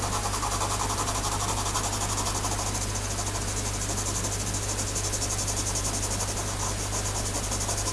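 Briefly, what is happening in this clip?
A colored pencil scratching on paper in bouts of short back-and-forth strokes as a dark area is shaded in, over a steady low hum.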